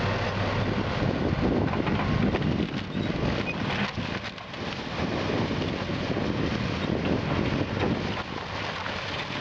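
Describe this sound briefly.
Diesel engine of a tracked hydraulic excavator running under load as it tears down a house, with debris breaking up under the bucket.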